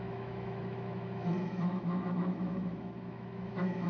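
Metal lathe running with a steady motor hum while turning a steel Model T driveshaft. About one and a half seconds in, the cutting tool bites in to break the shaft's edge and a loud, uneven cutting noise starts; it eases off and comes back near the end, a cut the shaft 'doesn't like'.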